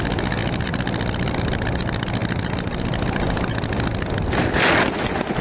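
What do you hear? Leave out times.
Steady engine noise with a rushing hiss, changing abruptly several times.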